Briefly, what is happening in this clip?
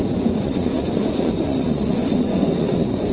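Zittau narrow-gauge steam train running, heard from an open passenger car: a steady rumble of the wagons on the track that holds on without a break.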